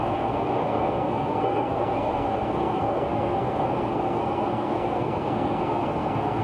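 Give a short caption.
Inside a 485 series electric train car running at steady speed through a long tunnel: loud, even wheel-and-rail running noise with a constant hum, and no rail-joint clicks.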